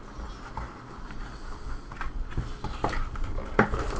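Trading cards and a cardboard card box being handled on a tabletop: light rustling, then several short taps and knocks in the second half as the lid goes back on the box.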